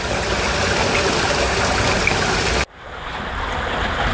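Steady rush of flowing water. It cuts off suddenly about three seconds in and is replaced straight away by another stretch of rushing water that is duller and slowly grows louder.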